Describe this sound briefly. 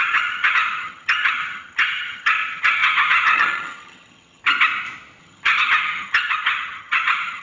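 Yellow-vented bulbul calling noisily.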